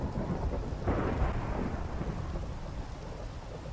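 Thunder rumbling over steady rain. The rumble swells about half a second in and then slowly fades.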